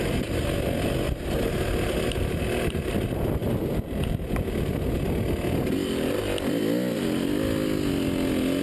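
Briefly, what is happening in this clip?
2005 Yamaha YZ250's two-stroke single-cylinder engine under riding load, its pitch rising and falling over and over as the throttle is opened and closed.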